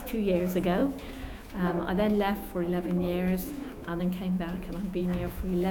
Interview with Heather, school TA
21 March 2011, 13:33